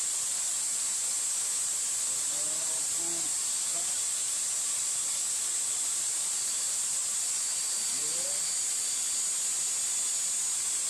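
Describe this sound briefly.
Electric drill running steadily, spinning an engine valve while carbon is scraped off it: a loud, even high hiss that never lets up.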